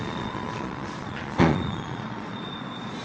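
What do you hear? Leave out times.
Moskva-2020 metro train braking into a station: the traction motors' whine steps down in pitch and fades as the train slows to a stop. A few sharp clunks follow.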